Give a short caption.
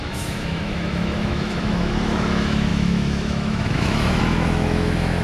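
Street traffic close by: a pickup truck and small motorcycles with their engines running at low speed.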